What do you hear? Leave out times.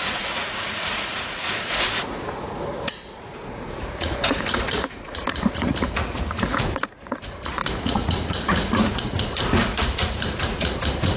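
Paper towel rubbing a wet pork belly rind dry.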